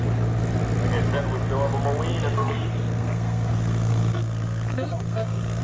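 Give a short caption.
Tractor engines idling steadily: an even low hum with no revving, and indistinct voices in the background.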